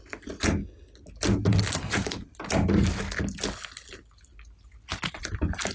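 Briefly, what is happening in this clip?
Glossy slime mixed with clay being stretched, folded and pressed by hand: a quick run of sticky clicks, pops and crackles.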